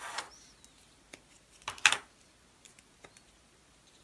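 Small plastic ink pad cases clacking against each other and being set down on a cutting mat: a short shuffle at the start, then a few separate clicks, the loudest about two seconds in.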